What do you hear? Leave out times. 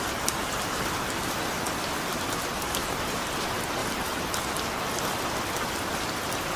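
Steady rain falling on a surface: an even hiss with scattered small drop ticks throughout.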